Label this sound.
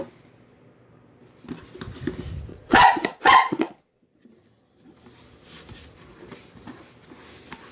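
bellow horn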